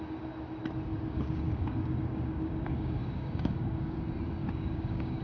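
Tennis balls bouncing and being hit, with one sharp racket strike on the ball about three and a half seconds in as the loudest sound. Fainter single ball knocks come a few times before and after, over a steady low background rumble with a constant hum.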